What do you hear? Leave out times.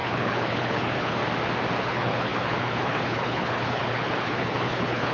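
CB radio receiver on channel 21 with the squelch open, its speaker giving a steady loud hiss of band static with no station transmitting. A steady low hum runs underneath.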